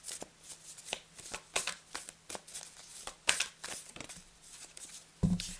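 A Wild Unknown Tarot deck being shuffled by hand: a run of soft, irregular clicks and snaps as the cards slide against each other. A single thump on the table comes near the end.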